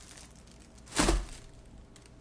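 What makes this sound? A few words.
plastic bag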